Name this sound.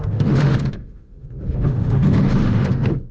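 sliding door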